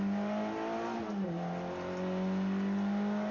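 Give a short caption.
Citroën AX GT rally car's four-cylinder engine heard from inside the cabin, held at high revs on a special stage.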